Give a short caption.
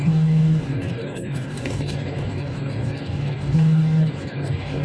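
Steady low machine hum.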